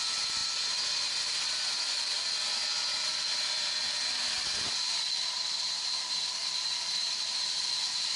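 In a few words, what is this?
band saw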